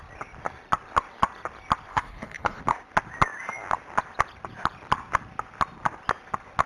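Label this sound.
horse hooves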